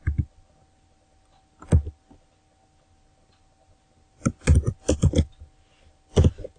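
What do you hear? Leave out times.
Typing on a computer keyboard close to the microphone.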